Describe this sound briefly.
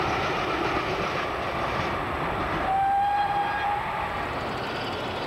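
A steam-hauled train of coaches rolling past at close range, its wheels rumbling and clattering on the rails, the noise slowly fading as it draws away.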